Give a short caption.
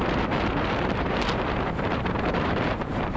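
Wind rushing and buffeting over an action camera's microphone on an electric scooter ridden at speed. It is a steady, dense rumble with no motor tone standing out.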